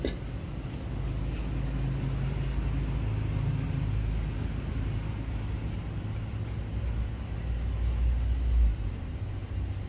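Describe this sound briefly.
Steady low engine rumble, like a vehicle idling close by.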